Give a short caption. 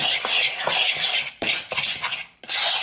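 A metal fork mashing avocado in a bowl: rapid taps and scrapes of the fork against the bowl.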